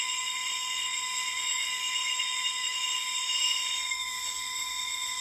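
Forest ambience of insects calling: several steady, high-pitched tones held at once, one of them dropping out about four seconds in.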